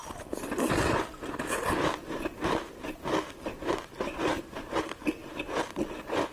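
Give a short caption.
A person eating close to the microphone, crunching and chewing sugar-crusted coloured balls in many rapid, crisp crunches.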